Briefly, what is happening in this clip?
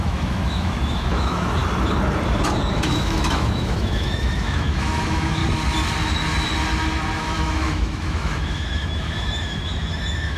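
Freight train of covered hopper cars rolling slowly past: a steady rumble of steel wheels on rail with high-pitched wheel squeal coming and going.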